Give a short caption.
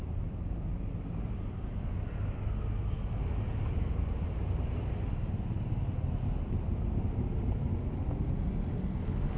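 Road traffic passing steadily on a city street.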